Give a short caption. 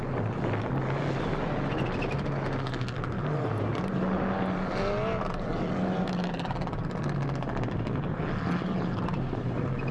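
Mitsubishi Lancer Evolution rally car's turbocharged four-cylinder engine revving hard and backing off again and again as it is thrown through a tight cone course.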